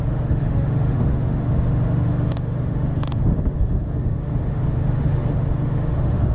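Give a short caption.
Honda Deauville 650's V-twin engine running steadily as the motorcycle rides along, heard from a camera mounted on the front of the bike, with wind and road rush and a few short knocks.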